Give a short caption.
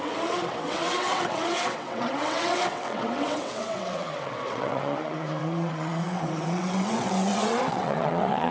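Two drift cars in a tandem run, their engines revving up and falling back again and again as the drivers work the throttle through the slides, with tyres squealing on the tarmac.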